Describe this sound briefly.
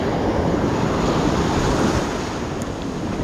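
Surf breaking on a beach, with wind buffeting the microphone.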